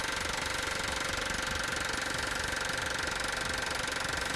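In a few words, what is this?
machine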